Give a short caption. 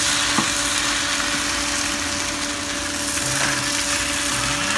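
Stir-fried glass noodles with seafood sizzling in a frying pan just taken off the heat, stirred and lifted with wooden chopsticks, with a few sharp clicks of the chopsticks against the pan. A steady low hum runs underneath.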